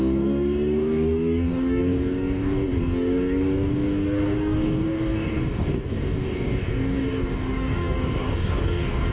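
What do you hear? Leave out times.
Cross-plane inline-four motorcycle engines.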